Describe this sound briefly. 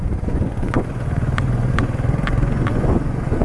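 Motorcycle engine running steadily while riding.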